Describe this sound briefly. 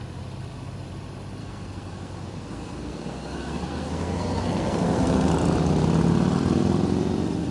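Sport motorcycle engine running at low speed in town traffic, its pitch rising as it pulls away a couple of times.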